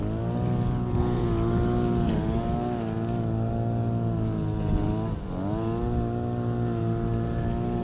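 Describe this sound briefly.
Two petrol string trimmers cutting grass, their engines running loud, the pitch dipping and rising again and again as they work.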